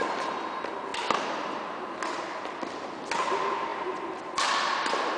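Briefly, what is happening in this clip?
Badminton rally.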